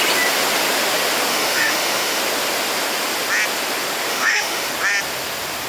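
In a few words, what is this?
river water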